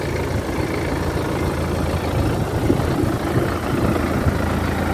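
Car engine idling steadily, a low even hum.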